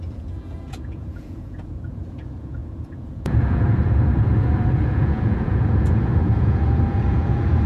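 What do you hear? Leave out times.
Inside a car's cabin: a steady low road rumble from the car on the move, with a few light clicks.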